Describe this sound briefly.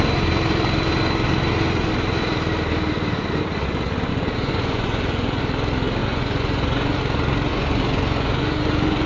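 Small engine of a motorized snow tow sled (motobuksirovshchik) running steadily under way, its pitch drifting slightly up and down.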